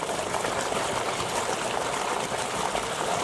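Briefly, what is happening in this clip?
Heavy stream of water gushing steadily from a farm irrigation pipe and splashing onto the ground.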